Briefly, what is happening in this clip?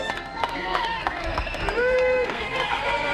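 Audience cheering and shouting for a graduate whose name was just called, several voices overlapping in long held calls.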